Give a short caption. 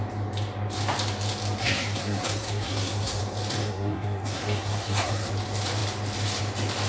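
Packaged groceries being picked up and handled.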